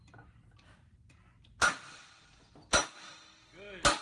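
Sledgehammer striking the sliding block of a Punisher forcible-entry trainer twice, about a second apart, in a simulated door breach. Each blow is a loud, sharp clang with a ringing decay.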